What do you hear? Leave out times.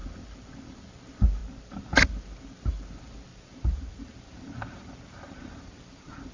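Suzuki Gixxer motorcycle riding slowly over a rough, broken road: a steady drone of engine and wind with a run of thumps and knocks as the bike goes over bumps.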